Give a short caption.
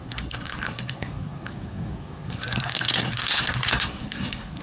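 Crinkling and rustling of a chocolate bar's foil and paper wrapper being handled, in two bursts.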